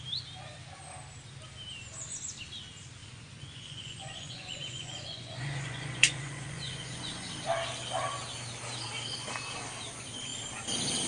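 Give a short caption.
Rural outdoor ambience across several short cuts: birds chirping and calling.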